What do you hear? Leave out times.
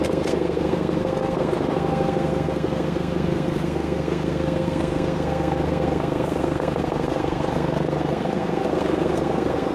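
Helicopter flying overhead: a steady drone with a fast rotor beat, with a few sharp clicks scattered through.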